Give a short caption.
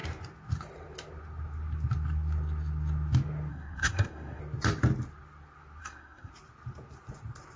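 Glue tape roller clicking and scraping as it is pressed and drawn over small paper cut-outs.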